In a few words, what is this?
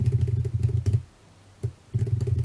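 keyboard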